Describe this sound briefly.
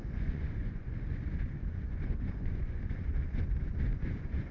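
Wind buffeting the built-in microphone of a camera on a moving Yamaha motorcycle, a loud, steady rumble over the bike and road.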